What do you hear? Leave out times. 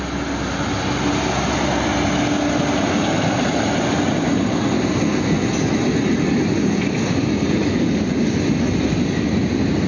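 Freight ballast cars drawn by a Brandt hi-rail truck rolling past close by: steel wheels on the rail give a steady rumble and clatter, with occasional clanks and wheel squeal.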